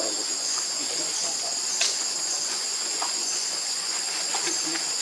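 Insects droning steadily in a single high-pitched band, with a few faint scattered clicks beneath.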